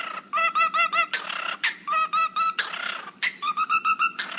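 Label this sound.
cockatiel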